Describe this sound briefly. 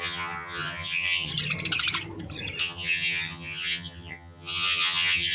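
A small flock of budgerigars chattering and warbling without a break, a dense tangle of short high chirps and calls from several birds at once.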